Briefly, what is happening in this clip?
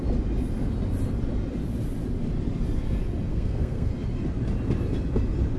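Double-stack intermodal freight cars of a long CSX train rolling past: a steady low rumble, with wheels clicking over the rail joints.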